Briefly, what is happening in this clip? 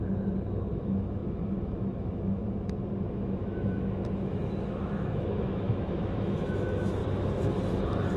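A steady low rumble and hum from an idling car and the car-wash machinery, heard from inside the car.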